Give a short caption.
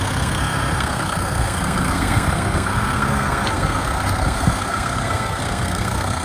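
Kubota MU5702 tractor's four-cylinder diesel engine running steadily at low speed as it pulls a heavily loaded tipper trailer.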